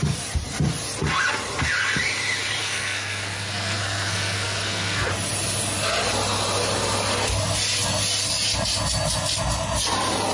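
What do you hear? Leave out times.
Henry cylinder vacuum cleaner running steadily with a low hum.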